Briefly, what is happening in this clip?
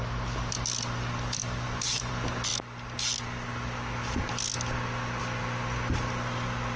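Hand-tool work on a manual transmission casing: several short, hissing, scraping bursts over a steady low hum.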